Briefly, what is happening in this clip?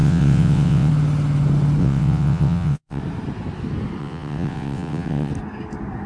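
Heavy fire-truck engines running as the trucks pull away.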